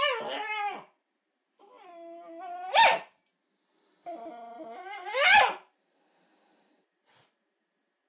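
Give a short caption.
Dog barking again and again, with drawn-out whining growls between the sharp barks, aimed at a cat in a standoff.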